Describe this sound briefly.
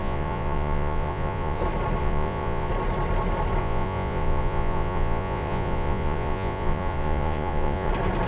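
Mitsubishi Fuso Aero Bus KL-MS86MP engine and drivetrain heard from inside the coach while it runs.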